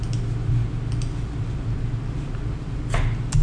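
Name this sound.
computer mouse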